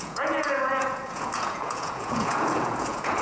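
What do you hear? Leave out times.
Rattan swords and polearms knocking against helmets, armour and shields in SCA armoured combat sparring: many quick, irregular hard knocks, with people talking in the background.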